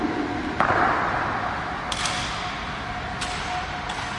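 Honor guards' ceremonial rifle drill: a handful of sharp, irregularly spaced snaps of rifle handling and boot strikes on the stone floor, each ringing briefly in the echoing hall.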